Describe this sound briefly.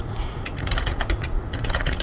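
Computer keyboard typing in quick, irregular runs of keystrokes with short pauses between them, over a steady low hum.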